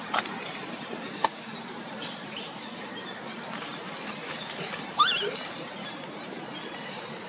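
Outdoor ambience with a steady high-pitched drone. Two small clicks come early, and a short, loud, squeaky chirp sounds a little past halfway.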